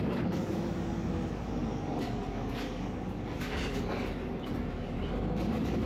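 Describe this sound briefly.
Cummins ISB Euro 5 turbo diesel of a BMC Procity city bus, heard from inside the passenger cabin while the bus drives.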